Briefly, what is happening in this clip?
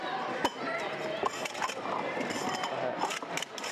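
Metal sport-stacking cups clinking and clacking against each other in quick, irregular succession as they are stacked up and taken down by hand.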